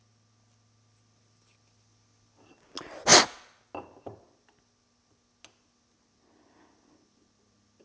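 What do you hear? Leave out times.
Metal clinks and knocks as a round metal plate and a small T-handle tap wrench are handled on a wooden workbench while a hole is tapped by hand.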